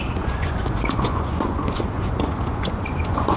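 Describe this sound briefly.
Tennis rally on a hard court.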